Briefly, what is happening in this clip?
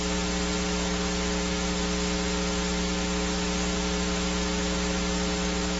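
Steady electrical mains hum with a layer of hiss, unchanging throughout, with no singing or speech coming through.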